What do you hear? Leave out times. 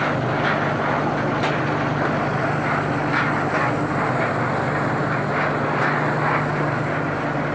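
Cement-brick-making machinery running with a steady, loud hum, while cement bricks knock and clatter irregularly as they are handled.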